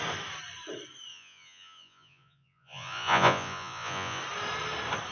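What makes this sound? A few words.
power drill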